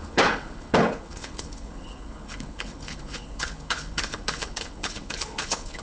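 A tarot deck being shuffled and handled on a table. Two sharp knocks come near the start, then a run of quick, irregular card clicks and slaps.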